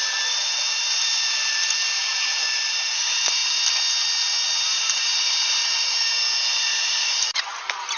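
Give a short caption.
Flexible-shaft rotary tool running at high speed with a steady high whine, sanding and grinding into wood with a drum bit.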